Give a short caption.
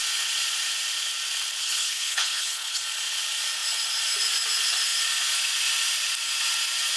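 Induma horizontal milling machine running under power feed, its single-point HSS fly cutter cutting a tooth slot into a solid brass blank: a steady, loud cutting hiss over a faint machine hum, with a couple of sharp ticks.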